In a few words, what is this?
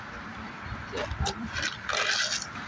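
cat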